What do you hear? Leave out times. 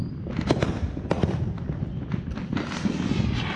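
Many fireworks going off at once.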